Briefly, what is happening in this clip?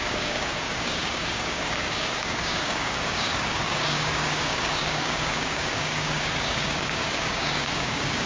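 Steady rain falling on leaves and grass, with a few sharper drips.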